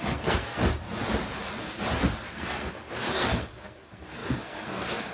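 Someone climbing onto a wooden upper bunk and settling in: a series of irregular knocks and thumps against the bed frame and mattress, mixed with the rustle and swish of bedding, loudest a little before three and a half seconds in.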